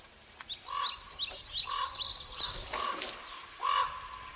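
A crow-like bird cawing four times, about once a second, with a smaller bird's quick high chirps between the first few caws.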